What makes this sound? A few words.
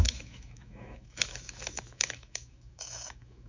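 foil wrapper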